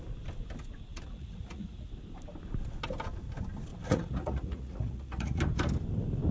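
Clicks and knocks of gear being handled and rummaged in a boat's side pocket, a cluster of sharp knocks about two and a half to five and a half seconds in, over low wind rumble on the microphone.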